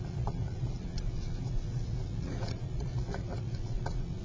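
A square of origami paper being handled and creased on a tabletop: scattered soft paper crinkles and taps, about eight in all, over a steady low hum.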